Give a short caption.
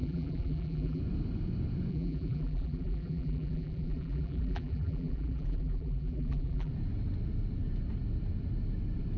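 Steady low rumble of an Airbus A330-300 taxiing after landing, heard from inside the cabin at a window seat.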